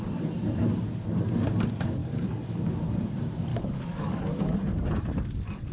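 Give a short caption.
Boat engine running at a steady low rumble, with wind buffeting the microphone.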